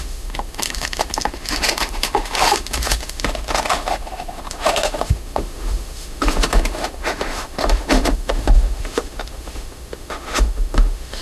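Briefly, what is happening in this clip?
Foil wrappers of Panini Select football card packs crinkling and cardboard box parts scraping as the packs are pulled from the box and stacked, with scattered sharp taps.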